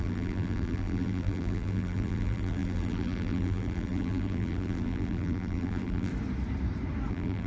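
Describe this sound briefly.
Cabin noise inside a Boeing 737-900ER on approach: the steady rumble of its CFM56 turbofan engines and the airflow over the fuselage, with a low steady hum.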